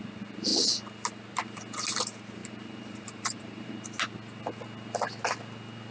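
Small items and packaging being handled: scattered light clicks and short rustles, with a longer bout of rustling near the end.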